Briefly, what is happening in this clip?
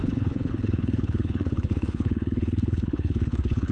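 KTM 350 SX-F's single-cylinder four-stroke engine running hard on a motocross track, its revs rising and falling repeatedly.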